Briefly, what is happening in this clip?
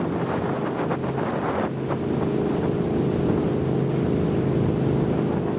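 Chase boat's motorboat engine running steadily at speed, a continuous low drone, with wind buffeting the microphone and water rushing past the hull.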